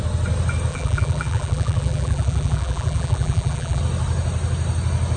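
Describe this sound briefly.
Metal lathe running with a loud, steady low drone and a fast even pulsing, its four-jaw chuck spinning a truck axle flange while a tailstock drill bores into the centre.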